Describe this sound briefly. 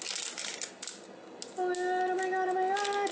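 Rapid small clicks and crinkles as a paper spice packet of paprika is handled and the excess put back.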